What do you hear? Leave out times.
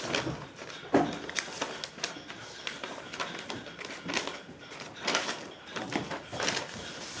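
Printed paper wrappers handled by hand: rustling, sliding and crinkling as the sheets are smoothed and folded, with irregular light taps and pats.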